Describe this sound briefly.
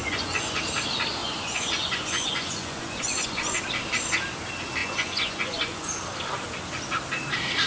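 Great blue heron chicks calling in the nest.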